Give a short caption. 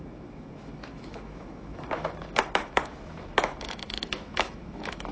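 Scattered sharp clicks and soft knocks from a man stirring on a wooden floor.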